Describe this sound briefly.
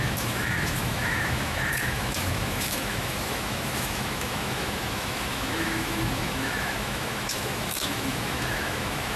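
Steady rain falling outside, a soft even hiss, with a bird calling in several runs of three or four short repeated calls.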